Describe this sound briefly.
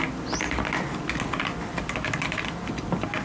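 Typing on a Tofu60 60% mechanical keyboard with lubed and filmed TTC Bluish White linear switches, an aluminium plate and PBT keycaps.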